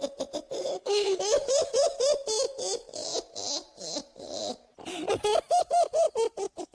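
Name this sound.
laughter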